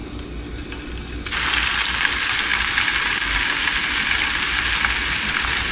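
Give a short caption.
Diced smoked sausage frying in hot oil in a pan. After a quiet start.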